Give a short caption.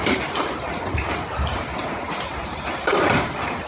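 Water and clinks at a kitchen sink as a rice cooker's pot is handled.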